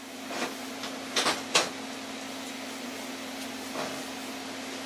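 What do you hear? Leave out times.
A few sharp knocks as the aluminium scooter part is handled.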